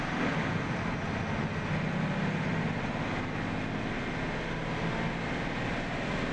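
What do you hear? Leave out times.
Mercedes-Benz OF 1721 bus's six-cylinder diesel engine running steadily.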